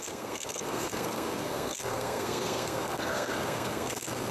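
A few light, separate clicks from a laptop being operated by hand, over quiet room tone with a faint steady hum.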